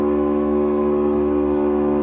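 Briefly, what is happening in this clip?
HumminGuru ultrasonic vinyl record cleaner running: a steady electric hum with many overtones that slowly grows louder.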